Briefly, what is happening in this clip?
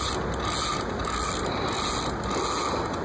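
Fishing reel ratchet clicking and scraping irregularly while a hooked sturgeon is played on the rod.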